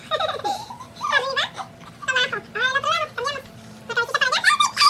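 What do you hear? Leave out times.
A young boy laughing and giggling in repeated short bursts.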